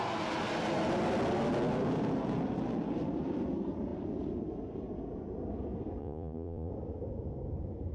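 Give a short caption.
HAL Tejas single-engine jet fighter passing overhead.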